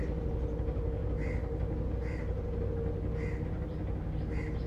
A small dock on the bank of Rupsa river in Khulna. It was a holiday. So the dock was not busy. There were one or two repairing works going on.